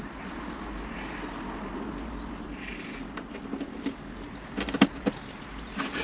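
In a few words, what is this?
drill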